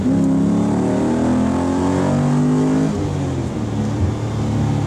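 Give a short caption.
Holden Commodore SS V8 heard from inside the cabin, running steadily at low revs.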